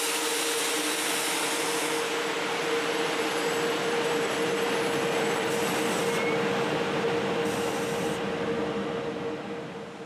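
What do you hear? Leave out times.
Amtrak Superliner bilevel passenger cars rolling past on steel wheels, with a steady rumble and clatter of wheels on rail.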